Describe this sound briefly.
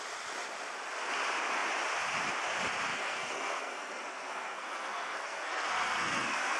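Sea surf.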